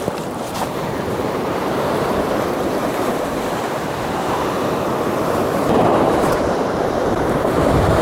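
Sea surf breaking and washing on the shore, with wind buffeting the microphone. A wave surges in about five and a half seconds in and is loudest near the end.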